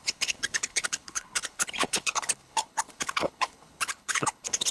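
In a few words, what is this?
zoo animals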